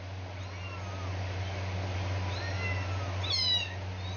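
Very young kittens mewing: a few faint high mews, then a louder rising-and-falling mew about three and a half seconds in, with another beginning at the end. A steady low hum runs underneath.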